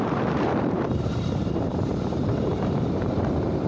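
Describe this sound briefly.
Wind buffeting the microphone over the steady low noise of a moving vehicle.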